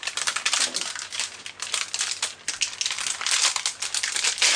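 A metallised anti-static bag crinkling and crackling as the hard drive inside is worked out of it by hand: a continuous run of sharp crackles.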